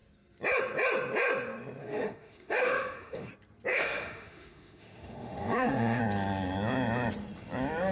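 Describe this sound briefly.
Dogs barking.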